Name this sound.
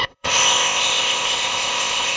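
gull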